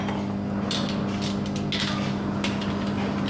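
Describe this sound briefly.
Hand tools and metal fittings clicking and clanking on a diesel engine's cylinder head as a compression-tester adapter is moved from one cylinder to the next.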